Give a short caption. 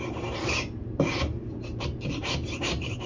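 Razor-blade scraper scraping over a dried white patch on drywall.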